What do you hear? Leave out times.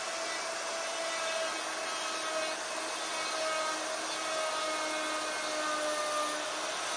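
Electric plunge router running steadily with a high whine, its straight bit cutting a hinge recess into a wooden door frame. The pitch dips slightly a couple of times as the bit takes load.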